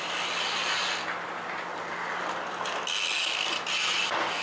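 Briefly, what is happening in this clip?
BMX bike hopping and landing on concrete, giving several sharp knocks and rattles as the wheels hit the ground.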